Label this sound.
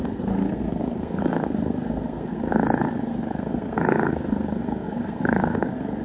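cat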